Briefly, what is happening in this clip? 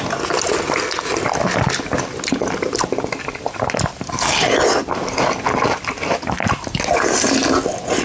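Close-miked mouth sounds of a person eating watermelon and konjac jelly.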